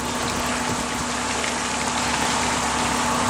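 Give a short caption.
Pontoon tour boat's engine running steadily, a constant hum that holds one pitch, over an even rush of wind and water.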